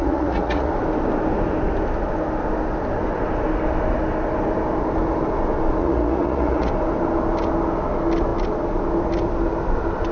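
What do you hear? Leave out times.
Boeing 777-300ER's GE90 jet engines running steadily: an even rush of engine noise with a steady hum through it, and a few faint ticks.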